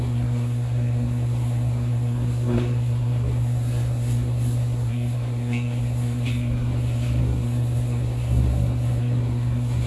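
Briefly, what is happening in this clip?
A steady low hum runs throughout.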